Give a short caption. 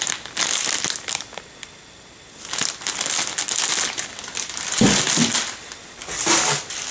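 Plastic packaging crinkling and rustling in irregular bursts as items are handled and pulled out of a cardboard box, with a few dull knocks as things are set down.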